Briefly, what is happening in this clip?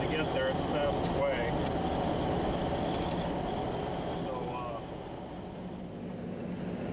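Engine and road noise inside a moving vehicle.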